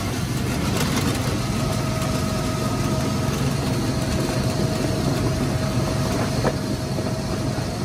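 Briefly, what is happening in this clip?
Go-kart engine running steadily as the kart is driven around the track.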